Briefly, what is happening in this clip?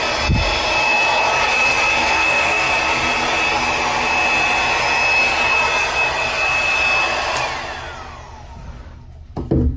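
Small travel hair dryer running steadily, a rush of air with a steady high whine, used to blow thin acrylic paint across a canvas.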